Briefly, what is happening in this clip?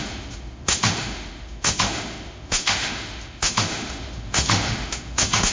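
A .22 LR pistol fitted with a B&T .22 Tiger suppressor fired with subsonic hollow-point rounds: about twenty suppressed shots at an uneven pace, some in quick pairs, each with a short echo off the indoor range.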